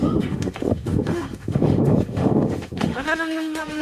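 Rumbling, jostling handling noise from a handheld camera carried on the move. About three seconds in, a person lets out a long cry held at one steady pitch for over a second.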